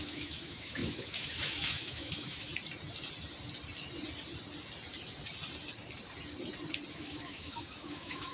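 Water dripping and pattering from rain-soaked tree leaves as scattered small ticks, over a steady high-pitched whine, with a short bird chirp at the start.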